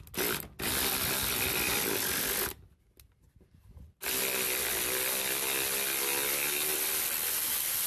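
Cordless electric ratchet running on the centre bolt of a riding mower wheel: a short blip, then two long runs with a brief pause between, its motor hum bending a little in pitch as the bolt turns.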